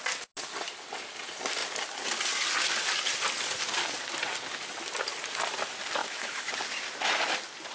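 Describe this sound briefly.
Mountain bikes rolling over a rocky forest trail: tyres crunching on stones and dirt, with the bikes rattling and clicking as they pass.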